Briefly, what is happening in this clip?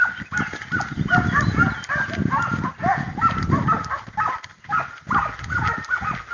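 A pack of Serbian hounds baying in chorus: many short, overlapping yelping calls one after another, the voice the hounds give while running a hare's scent. A low rustling rumble runs underneath.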